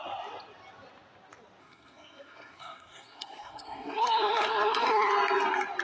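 A table tennis ball clicks off paddles and the table in a rally. About three and a half seconds in, people's voices shout out loudly, the loudest part, as the point ends.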